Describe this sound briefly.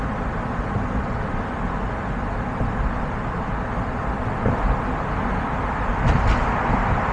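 Car driving on a city street.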